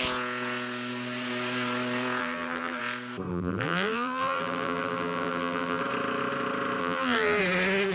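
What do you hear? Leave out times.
Rally cars taken one after another through a tight tarmac bend, their engines revving up and falling back through the gears, with tires squealing.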